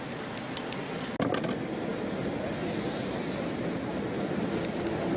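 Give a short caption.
Gukhwappang batter cooking on a hot griddle plate.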